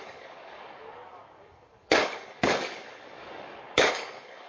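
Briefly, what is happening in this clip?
Gunfire from several shooters on a busy range.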